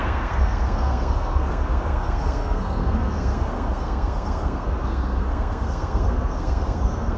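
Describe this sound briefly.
Steady wind noise on the microphone, a low rumble with a wash of rustle above it, while faint high bird chirps come and go in the background.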